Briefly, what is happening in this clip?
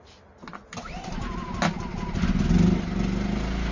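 PowerSmart portable inverter generator's small engine starting.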